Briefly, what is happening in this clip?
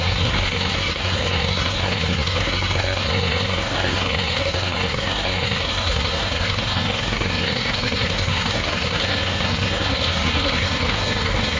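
An old tractor's engine running steadily under load as it pulls a weight-transfer sled down a dirt pulling track, its note hardly changing throughout.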